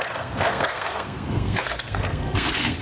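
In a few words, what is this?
dried treats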